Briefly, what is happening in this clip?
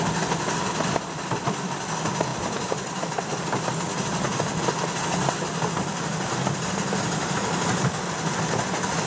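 A 7¼-inch-gauge miniature steam train running along its track, heard from its rearmost open carriage: the steady running noise of the carriages, with the wheels clicking over the rail joints.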